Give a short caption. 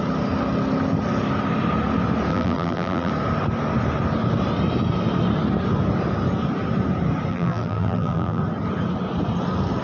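Motorcycle engine running steadily at low riding speed, with other motorcycles and cars running close by.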